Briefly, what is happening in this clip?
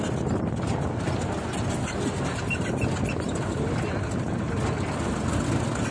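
Sonalika DI 35 tractor's diesel engine running steadily while the tractor drives along the road, heard up close from on board the tractor.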